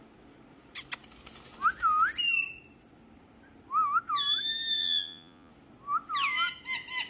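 Indian ringneck parakeet calling in three high-pitched bouts of squawks and whistly chatter, with gliding pitch. A short burst of noise comes about half a second in.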